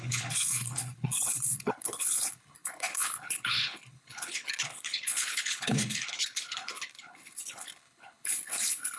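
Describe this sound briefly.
Caramel popcorn being eaten close to the microphone.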